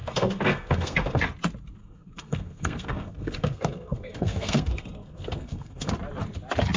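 A freshly landed mahi-mahi thrashing on a boat deck, its body and tail slapping and thumping the deck in quick, irregular knocks.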